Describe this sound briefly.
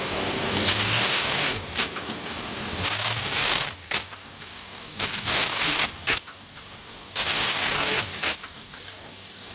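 Automatic vertical packaging machine running through its cycle.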